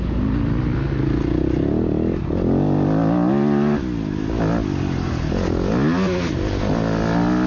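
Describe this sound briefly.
Yamaha YZ250F four-stroke single-cylinder dirt-bike engine under hard riding, its pitch sweeping up and dropping back again and again as it is accelerated, shifted and rolled off.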